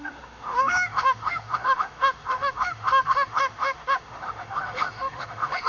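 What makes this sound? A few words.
goose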